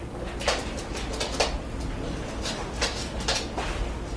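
Puppy's claws clicking on a hard floor in irregular light taps as it walks and trots.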